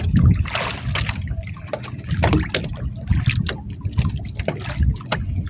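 Water lapping and splashing against the hull and outriggers of a drifting outrigger boat, in irregular slaps and trickles.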